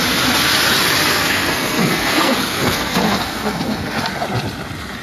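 Land Rover Discovery's engine pulling hard up a loose forest track, its tyres spinning and spraying dirt and pine needles in a dense rush of noise, loudest in the first three seconds and fading as it moves away.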